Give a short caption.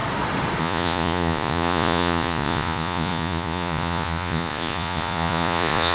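Wind rushing over a GoPro's microphone on a moving bicycle, with road noise.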